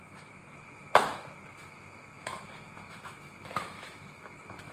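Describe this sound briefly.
Badminton rackets striking a shuttlecock in a rally.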